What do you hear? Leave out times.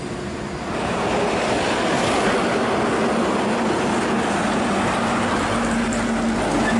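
Heavy diesel trucks pulling multi-axle grain trailers passing one after another.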